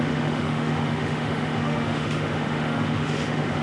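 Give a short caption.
1972 Weiler Matador SV lathe switched on with a click.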